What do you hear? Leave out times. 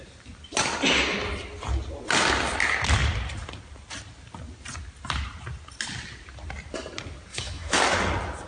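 Badminton rallies.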